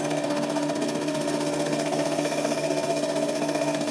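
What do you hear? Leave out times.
Super 8 film projector running, a steady mechanical whirr with a constant hum, picked up by a camcorder microphone in the room.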